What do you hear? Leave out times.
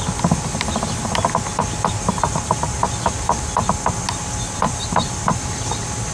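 Insects droning steadily in the background of an open summer field.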